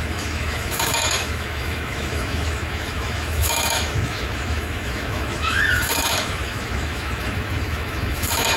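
A cockatiel scurrying sideways along a wooden branch perch with its wings raised and flapping: four short rattling bursts of claws on wood and wing flutter, about two and a half seconds apart. A faint short rising chirp comes just before the third burst.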